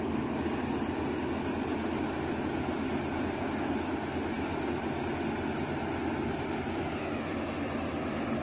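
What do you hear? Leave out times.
Corn combine harvester's diesel engine running steadily at working speed.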